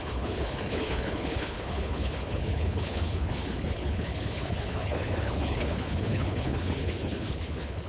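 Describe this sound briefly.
Heavy CN freight train rolling past, its cars' wheels clacking over the rail joints over a steady low rumble.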